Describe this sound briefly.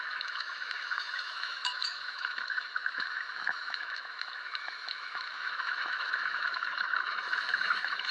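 Underwater reef ambience heard through a camera housing.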